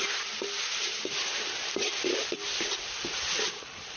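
Onions and tomatoes sizzling in hot oil in a kadai, with a metal spatula clinking and scraping against the pan about every half second as it stirs.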